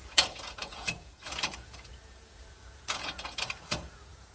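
A string of sharp metal knocks and clanks from work on a portable bandsaw sawmill, about six in under four seconds, over a steady low rumble.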